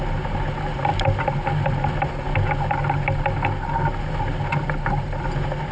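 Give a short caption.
Sailboat under sail: water rushing and slapping along the hull, with scattered clicks and knocks from the boat.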